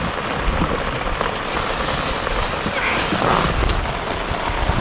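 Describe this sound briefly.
Steady hiss of water.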